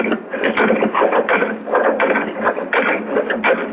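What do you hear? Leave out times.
Wood-turning chisel cutting into a wooden spindle spinning on a lathe.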